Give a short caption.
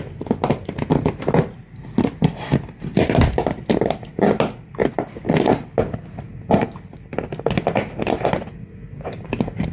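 A dog chewing a 2-liter plastic soda bottle. The plastic crackles and crinkles in quick, irregular runs of crunches, broken by brief pauses.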